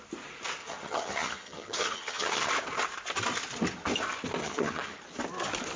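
Footsteps and rustling handling noise, with irregular knocks and thumps as people move while carrying a heavy load.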